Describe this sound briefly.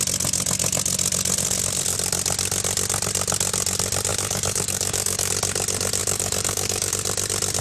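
Austro-Daimler straight-six aero engine and propeller of an Albatros D.III replica running steadily on the ground.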